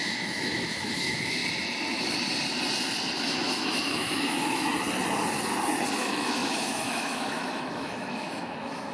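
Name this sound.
model jet turbine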